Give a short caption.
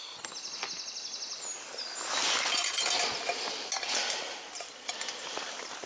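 A small songbird sings a run of short chirping notes.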